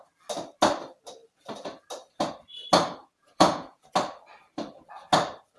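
Wheat dough being kneaded by hand in a steel plate on the counter: a quick, uneven run of knocks and slaps, about two a second, one with each push of the hands.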